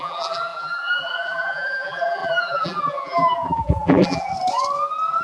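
Emergency vehicle siren wailing: a slow rise in pitch, a slow fall, then a quick rise again. A loud knock about four seconds in.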